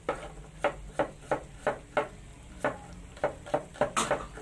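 Sliced shallots frying gently in butter in a pot, under about a dozen sharp, irregular knocks of a kitchen utensil, two or three a second.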